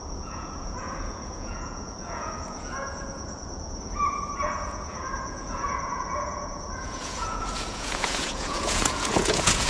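A pack of hunting hounds baying on a deer's trail, in short, overlapping calls. About seven and a half seconds in, close rustling and crackling of dry leaves and brush takes over.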